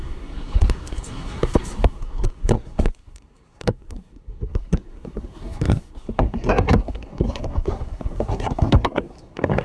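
Handling noise from a GoPro on a neck mount being adjusted by hand: irregular knocks, clicks and rubbing right against the camera, with a short lull about three seconds in.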